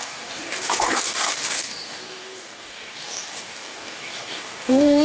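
A hooked bluegill thrashing and splashing at the water's surface for about a second, starting about a second in. Near the end a loud, steady, low-pitched tone with overtones starts, rising slightly at first.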